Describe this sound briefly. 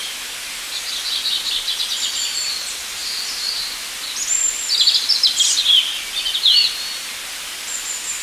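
Small birds chirping and singing, with many short calls, quick pitch glides and trills throughout, over a steady hiss.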